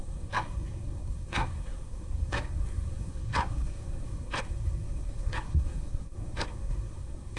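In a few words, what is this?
clock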